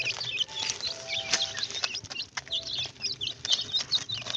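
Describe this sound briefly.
A flock of grey francolin (teetar) chicks peeping over one another with many short, high-pitched cheeps, mixed with scattered sharp taps as they peck at food on a plastic sheet.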